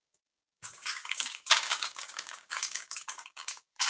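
Items and packaging being handled close to the microphone: a quick run of clicks, taps and rustles that starts after a brief dead silence.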